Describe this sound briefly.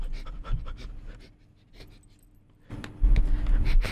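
A person imitating a dog sniffing and panting right into the microphone.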